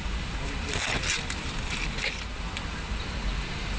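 A small plastic bag being handled and turned over, giving a short crinkle about half a second in and a couple of fainter clicks, over a low steady background hum.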